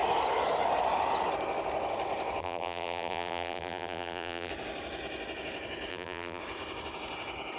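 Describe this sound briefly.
Electric motor and gear train of a 1/10-scale RC Jeep Wrangler Rubicon rock crawler whirring and rattling as it crawls over rocks and dirt. The sound fades gradually.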